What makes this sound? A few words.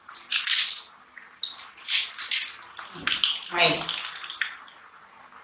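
human voice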